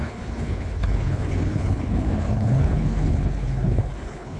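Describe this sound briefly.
Honda Civic Type R's turbocharged four-cylinder engine running under way with road noise.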